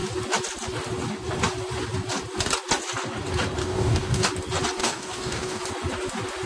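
Steady rush of sea spray and the boat running with a constant hum, broken by irregular sharp slaps and knocks as hooked tuna are swung aboard and land on the deck.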